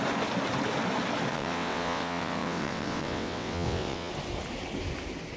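A small forest creek running, a steady rush of water that slowly fades.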